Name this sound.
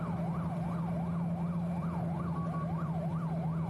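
siren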